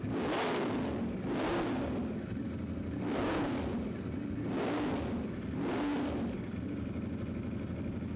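Ducati Streetfighter V4S's V4 engine, fitted with a replacement muffler, revved in six quick throttle blips, each rising and falling back, then settling to a steady idle about six seconds in.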